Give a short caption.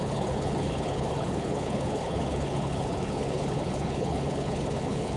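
Helicopter in flight heard from inside the cabin: a loud, steady drone of rotor and engine that does not change in level.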